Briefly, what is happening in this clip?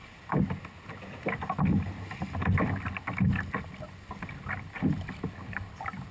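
Choppy water slapping and sloshing against the hull of a plastic Hobie fishing kayak, in irregular knocks and splashes with a few stretches of heavier low rumble.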